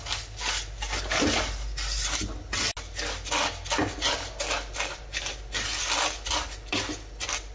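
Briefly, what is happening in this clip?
Wooden spatula stirring and scraping dry roasted vermicelli and milk powder around a nonstick frying pan.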